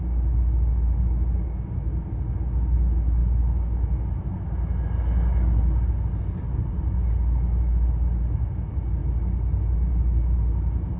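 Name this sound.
train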